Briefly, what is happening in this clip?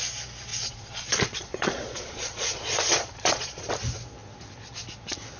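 Sheets of paper being shuffled and leafed through, with a few sharp taps and knocks on a table as the pages are handled.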